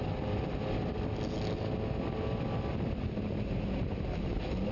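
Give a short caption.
Unipower GT's BMC A-series four-cylinder engine running hard on track, heard from inside the cockpit with road and wind noise.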